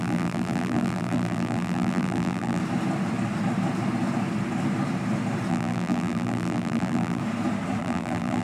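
Twin-turbo 632 cubic-inch big-block Chevrolet V8 in a Chevelle idling steadily, without revving.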